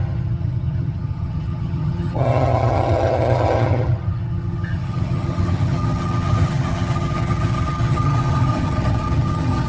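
Freight train horn sounding from the approaching lead locomotives: one blast ends just after the start and a second long blast runs from about 2.5 to 3.8 seconds in. The Florida East Coast GE ES44C4 diesel locomotives then rumble past at close range, with wheels clicking over the rails.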